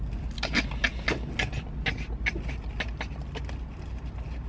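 About a dozen short, irregular clicks and smacks over roughly three seconds, over a steady low hum in a car cabin.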